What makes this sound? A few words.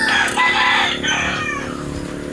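rooster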